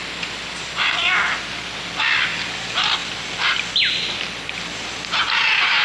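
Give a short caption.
Rainforest birds calling.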